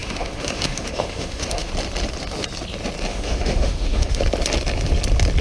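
Plastic bag of Morchella importuna sawdust spawn rustling and crinkling as the crumbly spawn is poured and shaken out of it, with scattered small crackles and patters as it lands on the soil. A low rumble grows louder about three and a half seconds in.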